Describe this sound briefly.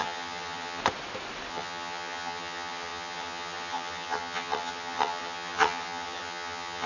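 Machete chopping into a green bamboo pole: sharp, irregular chops, some in quick runs with a short ringing note, over a steady background hiss.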